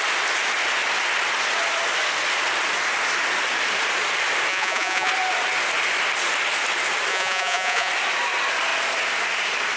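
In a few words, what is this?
applause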